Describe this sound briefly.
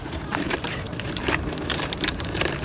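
Plastic wheels of a toddler's ride-on toy rolling over a concrete sidewalk: a steady low rumble with scattered clicks and knocks.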